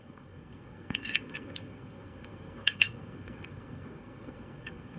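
A small toy double-decker bus being turned over in the hand gives faint handling clicks and rustles, a few about a second in and a sharper single click near three seconds.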